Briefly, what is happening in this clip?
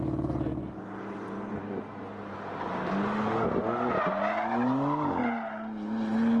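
BMW M4's twin-turbo straight-six accelerating hard away through the gears.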